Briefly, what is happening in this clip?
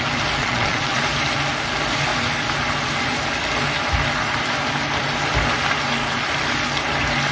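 Shrimp in a thin yellow spice sauce simmering in a frying pan, a steady bubbling and sizzling that keeps an even level throughout.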